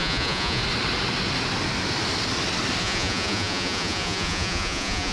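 Ocean surf: waves breaking and washing in, a steady rushing noise.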